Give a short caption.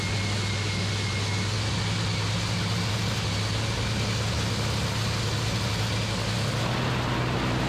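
Freshly rebuilt supercharged nitromethane Top Fuel dragster engine running its warm-up.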